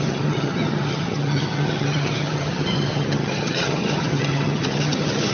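Long-tailed macaques moving about on dry leaf litter: a few faint, short, high squeaks from a young macaque and scattered clicks and scuffles, the sharpest about three and a half seconds in, over a steady outdoor hiss.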